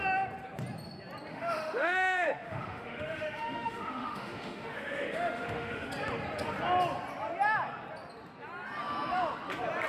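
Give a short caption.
Basketball play on a gym's hardwood court: the ball bouncing as it is dribbled, and many short high sneaker squeaks as players cut and stop, with spectators' chatter echoing in the hall.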